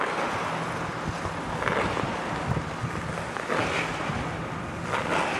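Hockey skate blades scraping the ice as a skater strides backward, with a louder scrape on each push about every two seconds over a steady hiss.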